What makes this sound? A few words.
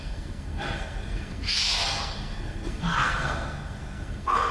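breathing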